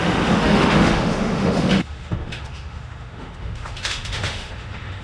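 Sectional garage door rolling up its metal tracks, a loud rattling rumble that cuts off sharply about two seconds in. After that a lower rumble with a few short knocks.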